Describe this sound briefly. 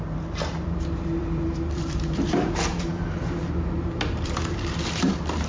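Hard plastic knocking and rattling as a Ryobi battery charger is handled and set down into a plastic toolbox.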